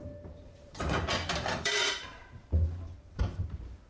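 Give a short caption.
Kitchen crockery and cupboard sounds: a drawer pushed shut.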